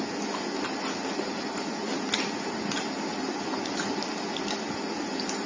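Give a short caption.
Soft, wet squishing and scattered small clicks of fingers tearing rumali roti and mixing it into tarka.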